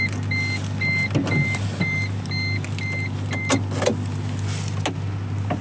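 Maruti Suzuki Ritz warning chime, a high beep repeating about twice a second, eight times, that stops about three and a half seconds in, with the key in the ignition and the driver's door open. It comes with sharp clicks from the key and ignition lock, the loudest just as the chime begins and right after it stops, over a steady low hum.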